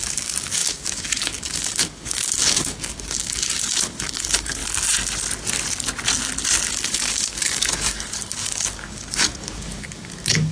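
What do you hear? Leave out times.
Foam-bead slime (floam) squeezed and pressed by hand, giving irregular bursts of crackling as the tiny foam beads crunch against each other, with short pauses between handfuls.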